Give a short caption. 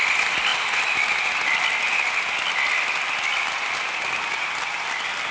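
Crowd applauding, a dense, even clapping that slowly fades.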